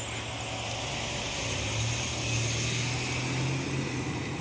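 Street traffic: road noise with a low engine hum from a passing car, swelling about two seconds in and easing off near the end.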